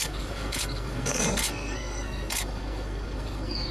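Camera shutter firing single shots, four sharp clicks at uneven intervals, with a short rushing noise about one and a half seconds in.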